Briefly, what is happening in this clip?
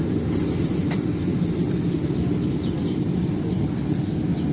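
Steady low hum of distant traffic, with a few short, high chirps from house sparrows.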